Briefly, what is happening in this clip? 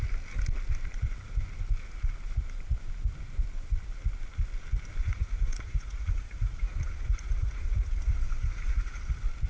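Specialized mountain bike riding fast down a rough dirt singletrack. Bumps and vibration from the trail come through the camera mount as a continuous low rumble and thudding. A few sharp clicks or knocks from the bike sound over the rumble.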